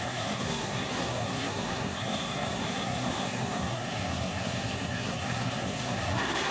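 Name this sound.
race car engine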